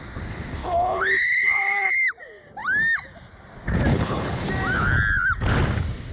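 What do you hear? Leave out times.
Two riders on a slingshot reverse-bungee ride screaming as they are flung through the air: several long, high screams.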